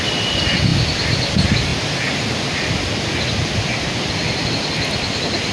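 Marsh ambience: a steady outdoor hiss with faint, high, pulsing trills from small wildlife, one about half a second in and a longer one in the second half. A few soft low thumps near the start.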